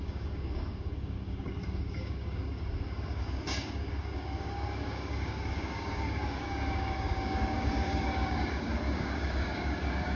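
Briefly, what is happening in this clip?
Automated side-loading garbage trucks working the curb.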